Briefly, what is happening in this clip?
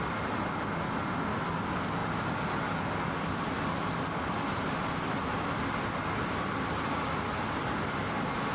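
Combine harvesters running while harvesting corn: a Case IH 8250 combine's engine and threshing gear make a steady drone with high, steady whines.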